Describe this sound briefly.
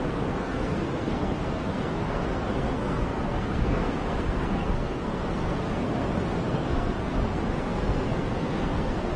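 Mediterranean surf breaking and washing ashore in a steady wash of noise, with wind rumbling on the microphone.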